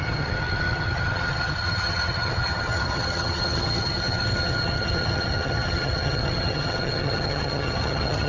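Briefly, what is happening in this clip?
A consist of EMD SD40-2 diesel locomotives approaching and passing close, their 16-cylinder two-stroke engines making a heavy, steady low rumble. A high steady squeal runs above it, with scattered sharp clicks from the rails.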